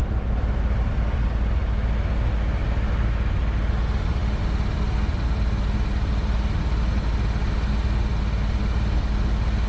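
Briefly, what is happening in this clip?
Steady low rumble of a vehicle's engine and road noise heard from inside the cabin while driving.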